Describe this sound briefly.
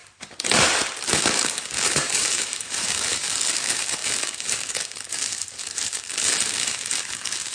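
Thin metallic foil crinkling and crackling as it is handled and crumpled by hand, with a few sharper, louder crackles.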